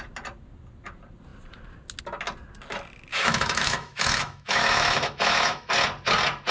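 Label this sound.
ratchet wrench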